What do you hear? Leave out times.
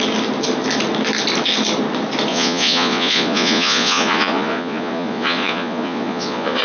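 Plastic candy wrappers crinkling and rustling as they are unwrapped and handled.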